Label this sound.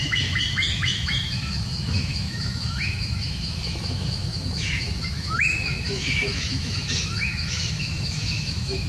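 bird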